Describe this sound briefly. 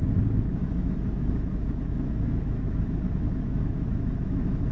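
A car engine idling steadily while the car stands still, heard from inside the cabin as a low, even hum.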